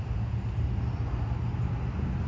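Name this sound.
vehicle engine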